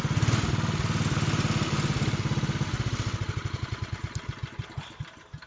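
The small engine of a Manco three-wheeler ATC idles with an even, rapid beat. From a little past halfway its firing slows and spreads out, and it dies away about a second before the end. The engine had been struggling to keep running.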